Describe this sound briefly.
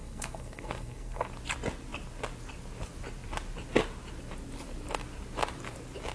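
Close-miked ASMR eating: a person biting and chewing crunchy food, crispy baked pork belly skin and raw cucumber.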